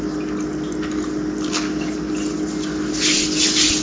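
A person quietly chewing a bite of bread spread with apple butter, with a couple of soft mouth and breath noises, over a steady low hum in the room.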